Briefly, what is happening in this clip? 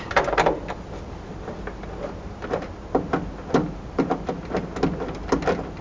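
Irregular metallic clicks and light knocks of a hand nut driver unscrewing the hex nuts that hold the spoiler to the inside sheet metal of a car tailgate.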